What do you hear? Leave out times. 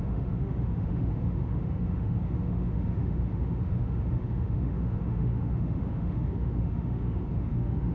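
A car driving at a steady pace: an even, low rumble of tyres on the road and the engine, holding the same level throughout with no distinct events.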